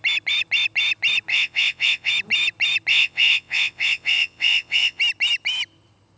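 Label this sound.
osprey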